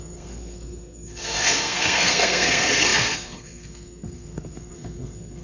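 A burst of rustling hiss lasting about two seconds, starting about one and a half seconds in, over a faint steady high whine.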